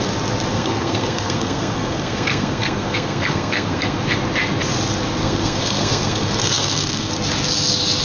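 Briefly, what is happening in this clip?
Halved aubergines searing in olive oil on a hot stainless steel plancha, sizzling steadily, the sizzle surging louder a few times.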